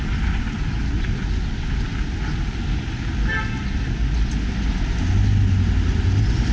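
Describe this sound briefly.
City street traffic.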